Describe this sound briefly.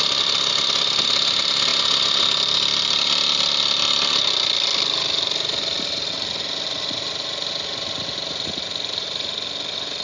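Mamod live-steam model traction engines running on the spot: the steady mechanical clatter of their small oscillating-cylinder steam engines with hissing steam.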